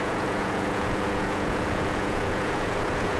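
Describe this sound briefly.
Steady, very loud wind rush over a vehicle engine running at a constant cruising speed on a dirt road.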